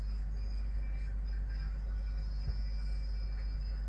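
Steady low hum with faint hiss of background noise, no speech, and a single faint click about two and a half seconds in.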